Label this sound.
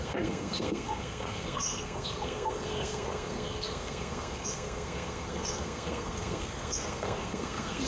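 rolling pin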